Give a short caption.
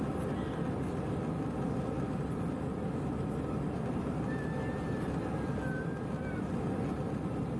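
Steady cabin noise of an Airbus A320 in flight, a low, even rumble of engines and rushing air heard from inside the cabin.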